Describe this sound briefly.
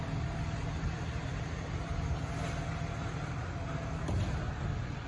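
2024 New Way Sidewinder automated side-loader garbage truck running steadily at idle.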